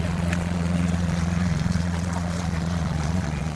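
Heavy-haul diesel truck and its multi-axle trailers rolling slowly past under a 390,000 lb bridge-girder load: a steady low engine drone that swells a little about one and a half seconds in, then eases off.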